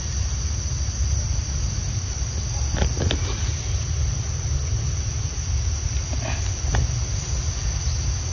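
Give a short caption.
Steady, shrill chorus of insects in the surrounding vegetation, over a low steady rumble.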